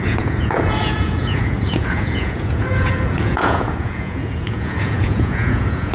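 Crows cawing a few times in the background, with two sharp knocks, one just under half a second in and a louder one a little past the middle, from the cricket practice in the net.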